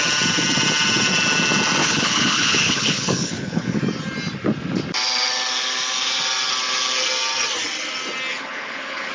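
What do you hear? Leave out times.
Corded electric jigsaw cutting curved scroll shapes in a thick pine board, its motor whine rising and falling in pitch as the blade works round the curves.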